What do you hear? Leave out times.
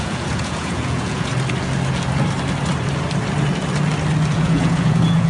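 Steady heavy rain falling on wet pavement and standing water.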